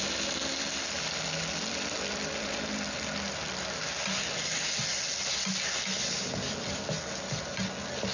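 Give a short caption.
Rice frying in a nonstick wok, sizzling in waves as it is cooked, with a spatula stirring and scraping the pan.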